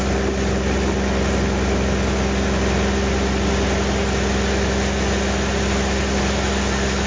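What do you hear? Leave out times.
Large band sawmill running with a constant, steady mechanical hum and low rumble.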